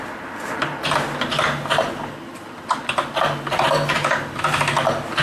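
Typing on a split ergonomic computer keyboard: irregular key clicks that start about half a second in, pause briefly around the middle, then pick up again more densely.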